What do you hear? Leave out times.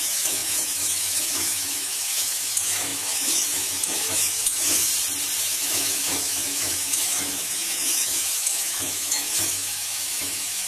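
Drumstick (moringa) leaves sizzling in oil in a steel wok with a steady hiss, while a spatula stirs and scrapes them around the pan in irregular strokes.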